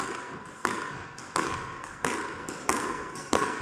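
Squash ball, fully warmed up, volleyed repeatedly against the front wall in a side-to-side volley drill: six sharp racket-and-wall hits about two-thirds of a second apart, each echoing briefly around the court.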